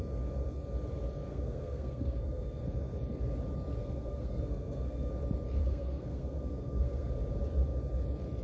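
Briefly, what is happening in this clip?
Airliner cabin noise while taxiing: the jet engines running at taxi power give a steady low rumble, with a faint steady whine over it.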